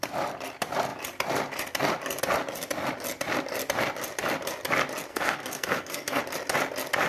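Manual pull-cord vegetable chopper worked in quick repeated pulls, its blades whirring and clattering through onion pieces inside the plastic bowl. A sharp click near the end.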